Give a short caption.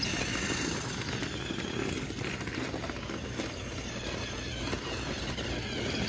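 A small motor running steadily with a high squealing whine over a steady low hum.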